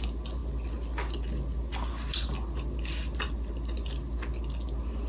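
A person chewing soft food close to the microphone, with scattered small wet mouth clicks and lip smacks.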